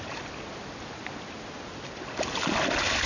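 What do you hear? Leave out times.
A hooked fish thrashing and splashing at the water surface.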